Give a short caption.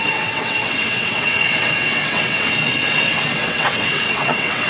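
Narrow-gauge steam train passing close at low speed.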